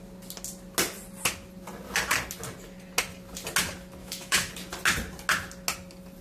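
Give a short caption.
Interlocking wooden deck tiles being snapped together.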